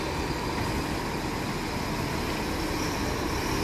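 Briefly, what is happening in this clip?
Comil coach's diesel engine pulling away and accelerating.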